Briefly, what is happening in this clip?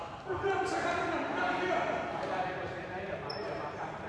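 A basketball being bounced on a hardwood court in a large, echoing, mostly empty sports hall.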